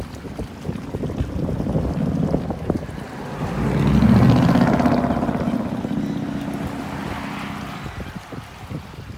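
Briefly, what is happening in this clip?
Wind buffeting the microphone in gusts, with a road vehicle passing.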